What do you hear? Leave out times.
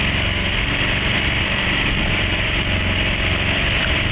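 Bawad mud-motor (surface-drive outboard) engine running steadily at a constant speed, with no change in pitch.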